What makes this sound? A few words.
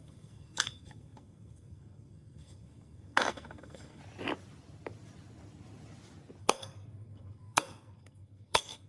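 hand tools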